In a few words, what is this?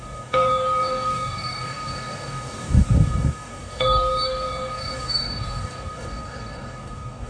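chime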